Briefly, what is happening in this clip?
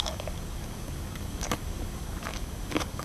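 Close-miked chewing and biting of sweet and sour fish with rice, with many sharp, crisp clicks and crunches at irregular intervals.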